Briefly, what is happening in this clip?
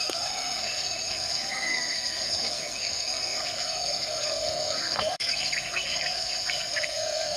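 Outdoor dusk ambience: birds chirping and calling, in clusters of quick chirps, over a steady, pulsing high-pitched drone.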